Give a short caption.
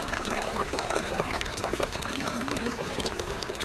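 Steady running water, like a stream, with a faint voice speaking underneath it: the quiet spoken affirmations of a subliminal track.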